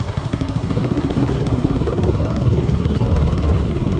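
Small engine of an outrigger boat (bangka) running steadily with a rapid, even low pulsing, under load as it tows a floating raft by rope.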